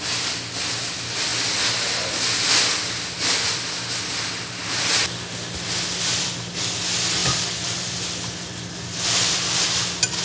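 Tomato-based beef stew simmering in a stainless steel pot, a steady hissing bubble that swells and eases every second or two. Near the end, a couple of sharp clicks as chopped bottle gourd is spooned in.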